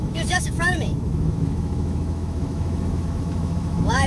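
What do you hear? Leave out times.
Steady low drone of a semi-truck's engine and road noise in the cab while driving.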